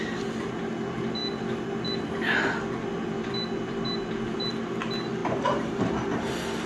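Office multifunction copier's touchscreen giving about six short high beeps as its keys are pressed, over the machine's steady hum. A few faint clicks near the end come as the copy job starts scanning.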